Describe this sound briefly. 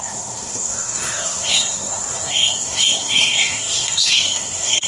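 Birds chirping repeatedly over a steady, high-pitched insect drone.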